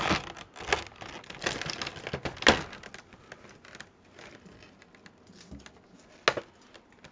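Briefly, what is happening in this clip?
Packing tape being picked at and torn off a cardboard box, with irregular crinkling and scraping of the packaging and a few sharp, loud rips among them.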